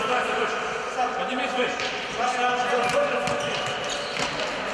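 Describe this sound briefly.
Futsal players' voices calling and shouting across a large indoor sports hall, with the sharp thuds of the ball being kicked and striking the hard floor.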